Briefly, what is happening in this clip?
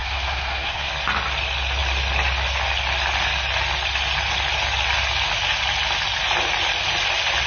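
Coconut oil heating in a pot on a gas stove, sizzling steadily and growing gradually louder, with an occasional faint click.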